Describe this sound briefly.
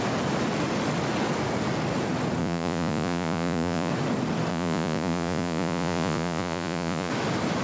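ParkZone Spitfire RC model's electric motor and propeller at high throttle through take-off and low flight, heard from the onboard camera as a loud, steady rush of prop and wind noise.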